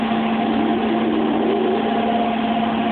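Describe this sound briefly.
Steady machine hum in the room, a constant low tone with a fainter higher one over a soft even hiss, from a fan or small motor running.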